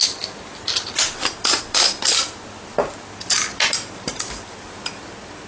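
Small stainless-steel parts of a GeekVape Tsunami 24 RDA being handled and set down: a quick run of light metallic clicks and scrapes that stops about four seconds in.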